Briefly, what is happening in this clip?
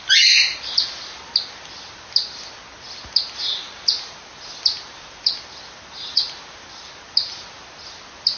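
Newly hatched cockatiel chick peeping.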